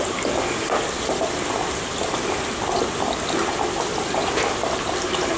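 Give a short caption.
Chicken wings deep-frying in hot oil in a stainless steel pot: a faint, steady bubbling dotted with small crackles and pops.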